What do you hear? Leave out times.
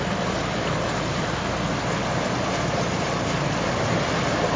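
A small motor barge's engine runs with a steady low rumble as the boat motors past, under a steady hiss.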